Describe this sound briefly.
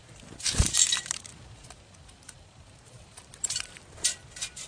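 Small birds pecking and rummaging through seed in feeder trays on a metal table.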